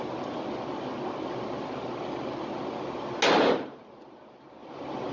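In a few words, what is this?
revolver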